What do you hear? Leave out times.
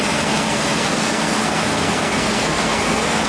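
Wirtgen W 250i cold milling machine running and milling the old asphalt pavement.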